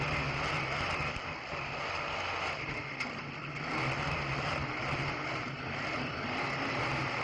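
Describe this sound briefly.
Race engine of a winged oval stock car running hard under racing load, heard from inside the cockpit.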